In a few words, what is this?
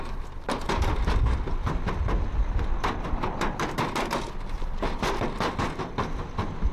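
footsteps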